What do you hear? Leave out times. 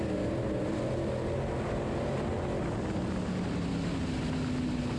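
IMCA Modified race car's V8 engine heard from inside the cockpit, running loud, its pitch rising and falling with the throttle.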